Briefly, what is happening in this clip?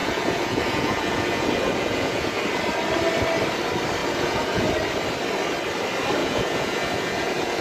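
Steady running noise of workshop machinery: a constant mechanical hum with several faint steady tones over a noisy wash, unchanging throughout.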